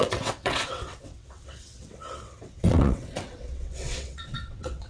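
Clicks and knocks of kitchen items handled on a countertop, a plastic oil bottle and a glass measuring cup being moved and set down, with one louder thud about three seconds in. A low steady hum comes in just after the thud.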